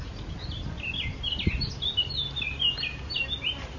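A small bird singing a quick run of short, high chirping notes, starting about a second in and stopping just before the end, over a steady low background rumble.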